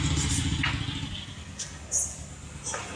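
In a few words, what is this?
vehicle engine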